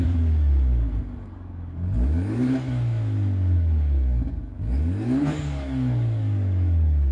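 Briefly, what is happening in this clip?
BMW F10 520i engine free-revving while parked, heard through a de-catted Armytrix valvetronic exhaust with quad tips.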